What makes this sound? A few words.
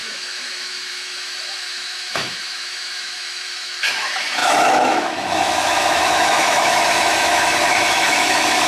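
car engine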